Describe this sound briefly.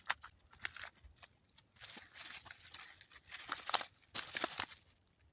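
Crinkling of thin plastic gloves and the Kinder Joy egg's plastic tray and peeled seal, with crisp cracks and crunches as the chocolate-covered wafer balls are broken into the cream. It comes in scattered clicks and short rustling bursts.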